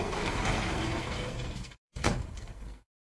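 A sliding window being pulled shut, a rushing slide of about two seconds, followed by a shorter, softer sound about a second later.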